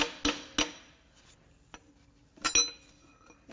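Sharp metal taps, about four a second, as a piston and connecting rod are tapped out through a cylinder bore of a Subaru FA20 boxer engine. After a pause, one loud metal clink that rings briefly, about two and a half seconds in.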